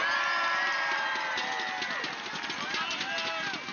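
Crowd cheering and clapping, with many overlapping voices whooping and yelling.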